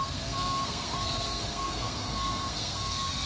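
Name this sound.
garbage truck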